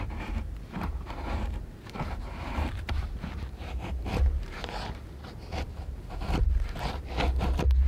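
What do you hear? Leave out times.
Knife blade shaving thin curls off a wooden stick to make a feather stick, in quick repeated scraping strokes.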